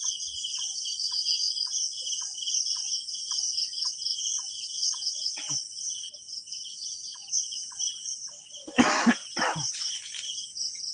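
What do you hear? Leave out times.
Night insect chorus.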